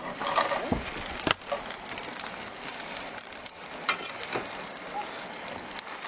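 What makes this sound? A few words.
frying food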